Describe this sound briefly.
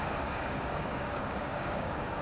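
Steady drone of a lorry's engine and tyre road noise heard from inside the cab while cruising at motorway speed, with a faint steady whine over the rumble.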